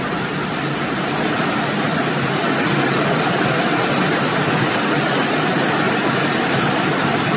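Steady rush of fast-flowing floodwater: a dense, even noise that cuts out for a moment right at the start.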